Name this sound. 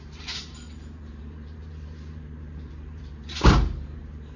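car tailgate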